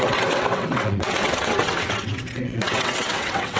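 Plastic-cased stereo unit being smashed with a golf club: hard strikes with crunching plastic and clattering, rattling debris, dipping briefly about two seconds in.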